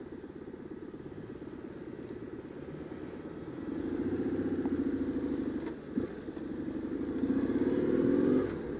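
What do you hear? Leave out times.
BMW R850R's boxer twin engine under way in traffic.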